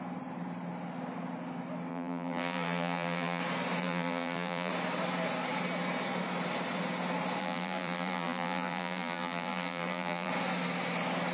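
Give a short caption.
Scania truck's diesel engine running at a steady speed.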